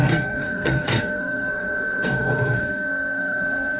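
Two sharp clicks, about a third of a second and about a second in, as a Magnum MagnaSine inverter system is switched on. Under them runs a faint, steady, high electrical whine and hum.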